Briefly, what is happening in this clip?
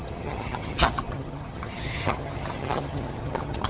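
Footsteps on gravel and dead leaves, uneven short steps with a low rumble underneath.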